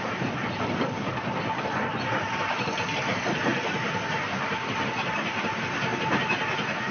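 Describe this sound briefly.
Stone crushing plant running: the jaw crusher and belt conveyors working, with crushed stone clattering off the conveyor into a washing tank. It makes a loud, dense, steady rattle with a faint machine hum underneath.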